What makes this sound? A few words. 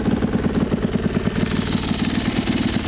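motorcycle engine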